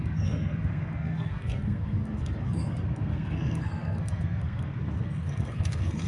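Small campfire of burning twigs crackling with scattered sharp pops, over a steady low rumble, with a few short bird chirps.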